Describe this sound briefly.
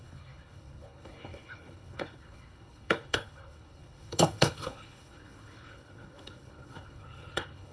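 Screwdriver working the screws on the metal automatic choke housing of a Solex 34 PICT-3 carburettor as the choke is removed: a handful of sharp metal clicks.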